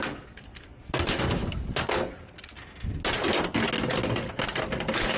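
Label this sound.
clatter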